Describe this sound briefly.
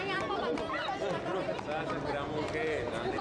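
Several people talking at once over one another in a crowded press huddle, with a few faint clicks and knocks among the voices.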